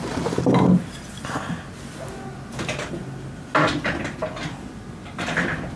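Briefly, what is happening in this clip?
Hand carving gouges cutting and chipping into linden wood, with several sharp, irregularly spaced clicks and knocks of steel tools on the wood and the wooden bench.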